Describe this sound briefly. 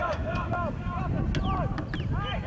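Outdoor ambience with low wind-like rumble on the microphone.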